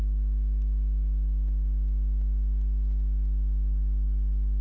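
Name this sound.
electrical hum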